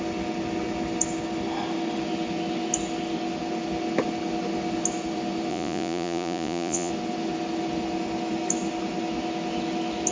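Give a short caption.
A steady hum made of several fixed pitches.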